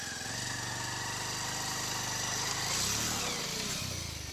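Motorcycle engine revving hard under load as the bike, stuck in sand, is pushed and driven free. The engine holds a steady high rev, then its pitch rises and falls from about three seconds in as the bike pulls out.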